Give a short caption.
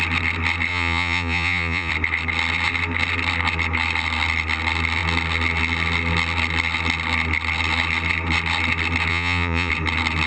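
Tricopter's electric motors and propellers buzzing steadily in flight, heard close from the camera on the craft itself.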